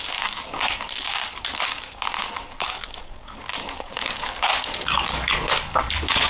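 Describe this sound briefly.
Raw uncooked rice being crunched and chewed, a dense run of rapid crackling grain-cracks, mixed with the crinkle of the plastic bag and the rustle of grains as a hand scoops them out.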